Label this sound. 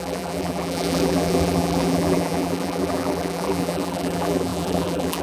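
sea waves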